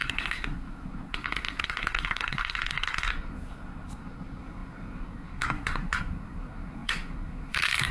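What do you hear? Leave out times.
Fast typing on a Jelly Epoch SE mechanical keyboard with lubed Raed 1.5 switches, a polycarbonate plate and GMK keycaps.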